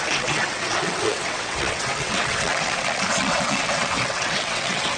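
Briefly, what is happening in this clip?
Optical color sorting machine running, with a steady stream of sorted wheat pouring from its outlet chute into a plastic basin.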